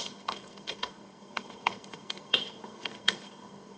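A small metal keychain clasp clicking against a plastic loop and hard case as a plush keyring is clipped on by hand: a run of about ten short, sharp clicks, the loudest two and a half and three and a quarter seconds in.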